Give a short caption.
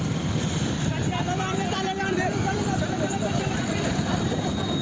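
Motorcycle engines running at riding speed with wind and road noise, heard from a moving motorcycle.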